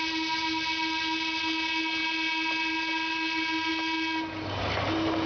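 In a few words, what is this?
trolley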